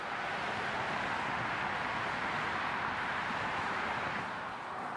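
Road traffic passing below: a steady rush of tyre and engine noise that swells at the start and eases off about four and a half seconds in.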